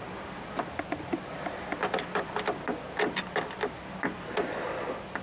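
Quick, irregular clicks and taps of battery terminal hardware being handled and fitted onto a truck battery post, thickest between about one and a half and four and a half seconds in.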